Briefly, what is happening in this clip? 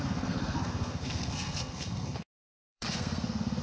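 Close contact noise of dry leaves crackling and macaque fur scraping against the microphone, many sharp clicks over a steady low rumble.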